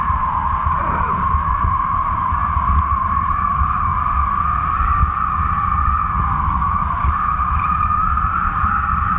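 Kite line humming in the wind: a steady whine that slowly wavers up and down in pitch, over heavy wind rumble.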